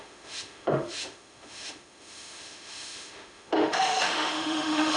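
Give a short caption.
Hand plane taking shavings off the edge of a wooden drawer, a quick run of scraping strokes one after another.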